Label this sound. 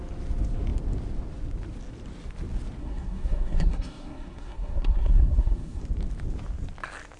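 truck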